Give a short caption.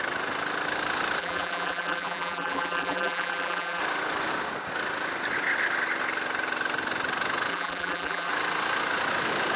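Go-kart engine running hard on a lap, its pitch repeatedly rising and falling with the throttle.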